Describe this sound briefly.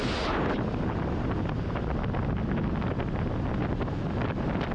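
Wind rushing hard over the camera microphone during a skydive, a loud, steady buffeting roar that dips briefly a few times.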